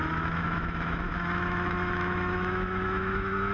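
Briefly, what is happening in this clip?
Onboard sound of a 750 superbike engine at racing speed.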